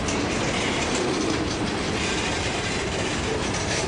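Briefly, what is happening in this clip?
Freight train cars rolling past close by: a steady heavy rumble with wheels clacking over the rails. Short high wheel screeches come now and then.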